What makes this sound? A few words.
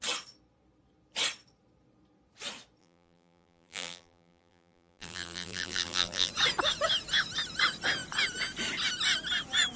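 cat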